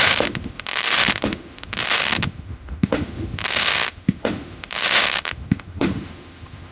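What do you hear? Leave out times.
Multi-shot consumer firework cake (Goblin JFC2) firing.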